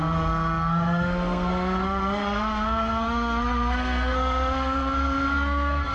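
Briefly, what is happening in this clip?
Race car engine heard from inside the cockpit, running hard around a dirt oval.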